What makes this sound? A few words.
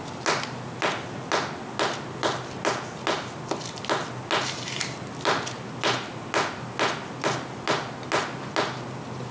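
tapping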